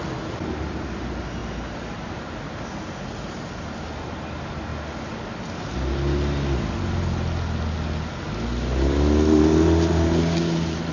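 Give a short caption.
Street traffic with car engines running steadily.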